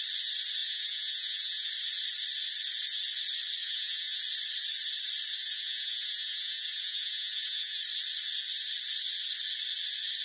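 A steady, high-pitched hiss with a few fixed whining tones in it, holding at the same level throughout.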